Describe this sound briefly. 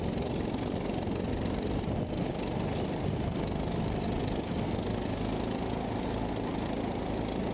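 Go-kart engine running hard through a lap, heard from the driver's seat as a loud, steady, rough sound with two very brief dips in level.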